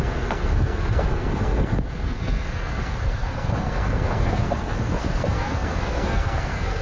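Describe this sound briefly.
Wind buffeting the microphone of a vehicle-mounted camera over the steady running noise of a four-wheel drive travelling on a gravel road.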